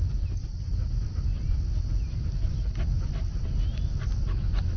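Steady high-pitched buzz of insects over a low rumble on the microphone, with scattered soft clicks and a few brief chirps.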